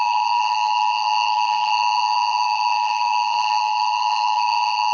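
Emergency Alert System attention signal: the steady, unbroken two-tone alarm that announces an Emergency Action Notification.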